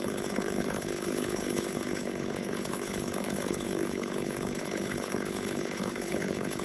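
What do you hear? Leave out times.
Two-stroke McCulloch chainsaw running at a steady high pitch, held at full throttle while cutting through a thick log.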